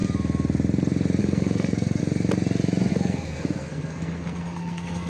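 A motor vehicle's engine running close by with a fast, even pulse. It drops to a quieter steady hum a little over three seconds in.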